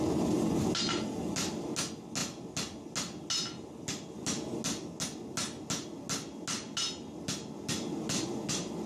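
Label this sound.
hammer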